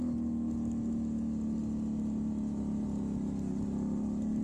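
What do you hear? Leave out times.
Can-Am Renegade ATV's Rotax V-twin engine running under changing throttle.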